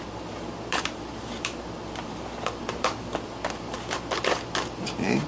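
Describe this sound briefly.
A fork clicking and scraping inside a foil Mylar pouch as rehydrating freeze-dried fried rice is stirred, with the pouch crinkling.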